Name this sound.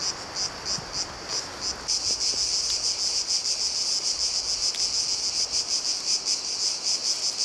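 insects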